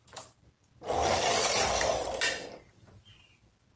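Silver Reed knitting machine carriage pushed across the needle bed to knit a short row in hold position. It slides with a rushing sound for nearly two seconds and ends in a sharp knock. A brief click comes just before, as a needle is pushed forward by hand.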